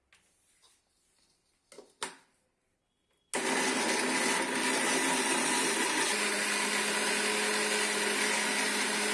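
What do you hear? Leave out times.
A couple of light knocks.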